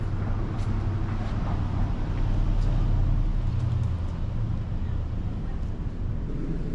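City street traffic: a motor vehicle's engine making a steady low rumble, swelling about two seconds in as it passes.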